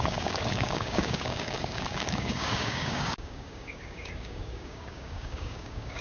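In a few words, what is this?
curry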